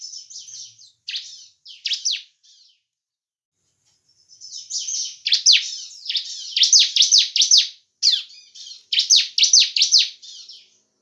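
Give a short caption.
Caged bar-winged prinia (ciblek) singing.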